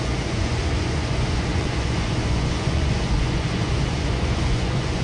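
Goninan K-set double-deck electric train running at speed, heard inside the passenger car: a steady low rumble with an even hiss over it.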